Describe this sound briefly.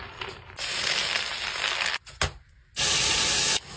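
Wet soap foam crackling and squelching.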